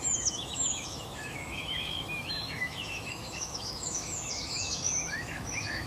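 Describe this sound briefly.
Small songbirds chirping and singing, many short, high notes overlapping.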